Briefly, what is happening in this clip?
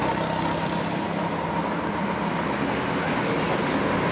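Racing kart engines running on the circuit: a steady high-pitched drone that wavers up and down as the karts lap.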